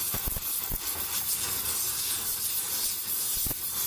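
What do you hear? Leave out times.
Gas torch burning with a steady, loud hiss. Its flame is heating a creased section of a car's steel frame to red heat while the frame is held under pulling tension, so that the crease can be drawn straight.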